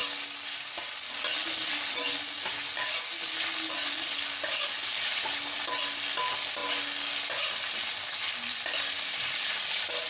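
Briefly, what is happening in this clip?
Cauliflower florets sizzling in hot oil in a wok while a flat metal spatula stirs them, with frequent sharp scrapes and taps of the spatula against the pan over a steady frying hiss.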